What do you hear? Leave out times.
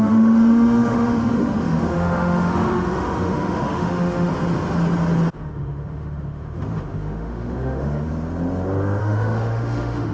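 Car engine accelerating hard at full throttle. Its pitch climbs through each gear and drops at every gear change, several times over.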